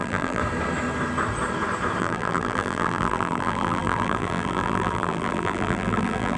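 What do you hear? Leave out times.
Homemade used-oil burner burning steadily with a blue flame, giving a low rumble.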